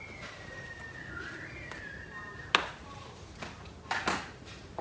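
A faint thin whistle-like tone drifting slowly down in pitch, then a few sharp clicks and knocks, the loudest about halfway through and just before the end.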